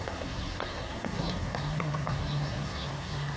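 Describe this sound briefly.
Outdoor ambience: a low steady hum with faint high chirps and a scattered run of sharp clicks.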